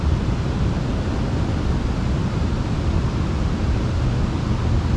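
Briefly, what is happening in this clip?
Wind buffeting the microphone in a steady low rumble, over the rush of a flowing river.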